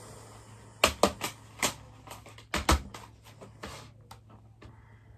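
Plastic CD jewel cases clacking and knocking together as a stack of them is picked up and handled: a soft rustle, then a handful of sharp clacks over a few seconds.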